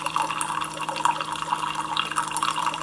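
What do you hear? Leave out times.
Keurig single-serve coffee maker brewing: a thin stream of coffee pouring and splashing into a mug, with a steady low hum underneath.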